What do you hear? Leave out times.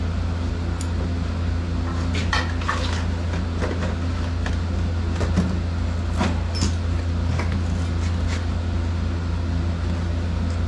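Scattered metal clinks and knocks of engine parts and hand tools being handled over a steady low hum.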